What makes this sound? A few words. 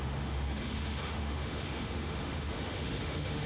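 vehicle engine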